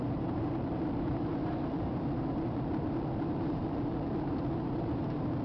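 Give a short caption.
Cabin noise inside a Boeing 737-800 during descent: the steady, even roar of its CFM56 jet engines and the airflow over the fuselage, with a low drone and no change in level.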